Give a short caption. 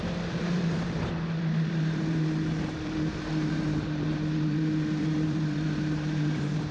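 Snowmobile engine running steadily while riding along a trail, heard from the rider's seat.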